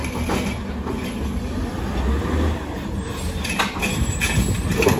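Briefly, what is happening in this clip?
Heil Rapid Rail automated side-loader garbage truck on a CCC chassis running.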